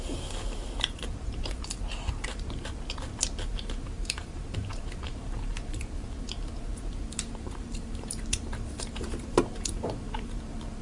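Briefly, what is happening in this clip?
Close-miked eating sounds: biting into and chewing fruit-shaped mousse cake desserts, with many small mouth clicks and a few louder crackling bursts.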